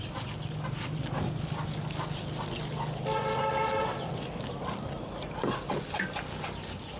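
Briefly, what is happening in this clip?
Chickens.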